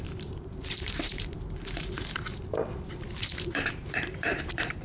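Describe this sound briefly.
Knife and fork carving a whole roast chicken on a serving platter: irregular clinks and scrapes of metal cutlery against the plate, coming in clusters with quieter stretches between.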